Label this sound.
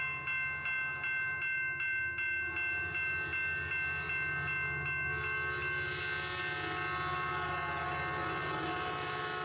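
crossing bell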